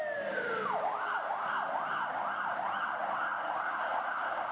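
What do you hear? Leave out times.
Fire truck sirens.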